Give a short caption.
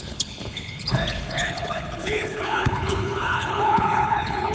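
Basketball practice on a hardwood court: the ball bouncing and being dribbled in irregular thuds, sneakers squeaking, and players calling out to each other.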